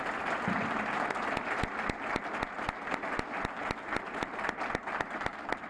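A roomful of people applauding, with one person's claps close to the microphone standing out at about four a second. The applause dies away near the end.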